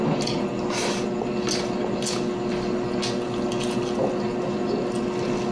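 Close-up eating sounds: wet chewing and small mouth clicks and smacks, with fingers pressing and gathering corn rice and cabbage on a plate, as scattered irregular ticks. A steady low hum runs underneath.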